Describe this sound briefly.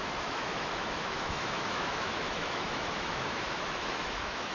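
Small waves breaking and washing up a flat sand beach.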